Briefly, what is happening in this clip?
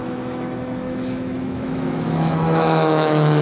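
BMW GT3 race cars at racing speed: the engines rise and fall in pitch through gear changes as the cars pass by, with a few sharp cracks at the shifts.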